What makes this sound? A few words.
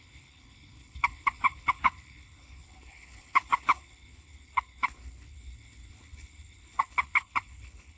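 frog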